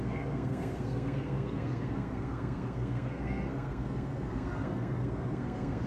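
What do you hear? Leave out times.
New York City subway train running in the station, a steady loud rumble with a low hum.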